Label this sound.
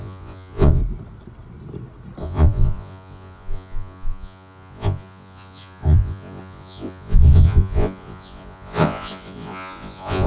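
metal clatter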